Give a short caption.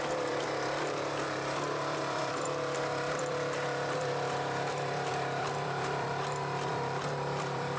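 Boston Dynamics LS3 robotic mule running: its onboard engine and hydraulic drive make a steady drone with a wavering whine on top.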